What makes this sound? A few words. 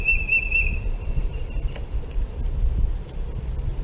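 songbird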